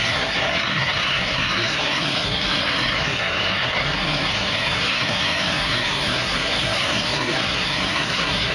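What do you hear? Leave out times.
Sawmill machinery running: a steady engine drone with a constant hum and no break or change.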